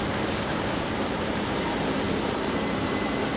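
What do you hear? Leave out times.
Case IH 7120 combine harvesting wheat, its engine and threshing machinery running steadily with a low hum.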